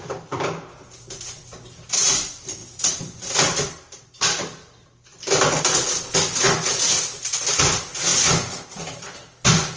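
Irregular bursts of scraping, cracking and clattering as the edges of a cut opening in a fiberglass tub surround and the wall behind it are broken and pulled away by hand around the shower valve pipes, with short pauses between bursts.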